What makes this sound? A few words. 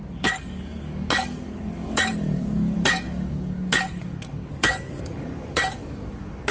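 blacksmith hammer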